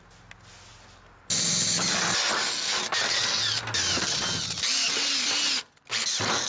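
Power drill boring a hole through a metal strip with a twist bit, cutting with a high squeal. It starts about one and a half seconds in, stops briefly near the end and starts again.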